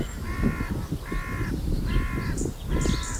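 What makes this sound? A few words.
crow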